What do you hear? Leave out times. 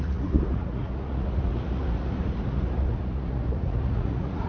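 Wind buffeting the microphone over surf washing against jetty rocks: a steady, even rush with no distinct events.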